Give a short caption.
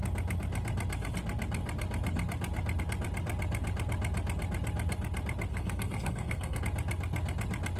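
Kubota ZT 155 DI single-cylinder diesel engine on a two-wheel walking tractor running steadily under way, with a rapid, even chugging beat. An occasional knock sounds over it.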